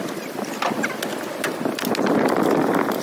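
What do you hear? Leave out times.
Split firewood being thrown by hand into a pickup truck bed: irregular wooden clunks and knocks as pieces land on the pile and the bed, sometimes several in quick succession, over steady background noise.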